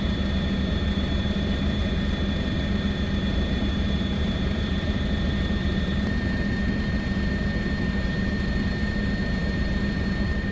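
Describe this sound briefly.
Steady engine and cabin noise inside a helicopter in flight: a continuous low rumble with a low hum and a few steady high-pitched whining tones.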